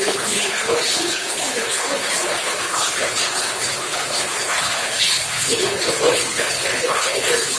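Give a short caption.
Hands squeezing and rubbing crumbly, damp dough of glutinous rice flour and grated coconut, making an irregular soft scratchy rustle as portions are pressed into balls.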